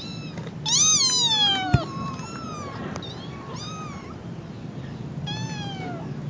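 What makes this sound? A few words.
kitten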